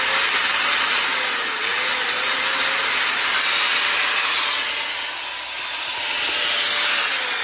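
Makita GA5034 angle grinder, with no disc fitted, switched on and running free with a steady whirring hiss, then switched off near the end and spinning down with a falling whine. It starts and runs normally, although it was reported as not switching on.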